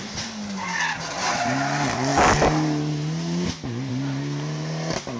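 Rally car engine revving hard through a hairpin, its note climbing and then dropping sharply twice in the second half, as at gear changes. There is a loud burst of noise about two and a half seconds in.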